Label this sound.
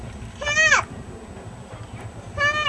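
child voice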